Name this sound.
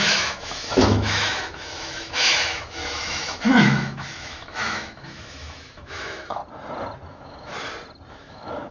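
breathing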